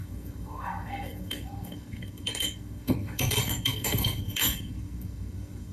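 Glass jar knocking and clinking lightly against a metal mesh strainer as wet herb leaves are shaken out of it: a few faint clinks about two and a half seconds in, then a quick cluster of them over the next two seconds.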